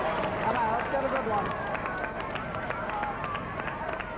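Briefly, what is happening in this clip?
Game-show prize wheel spinning, its pegs clicking against the pointer.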